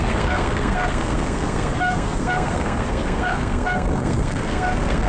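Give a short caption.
Wind buffeting the microphone on a moving moped, over the running of small autocycle and moped engines.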